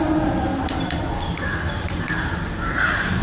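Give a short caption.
Feature-phone keypad keys clicking faintly under a thumb: a few short, sharp clicks spread out as the keys are pressed.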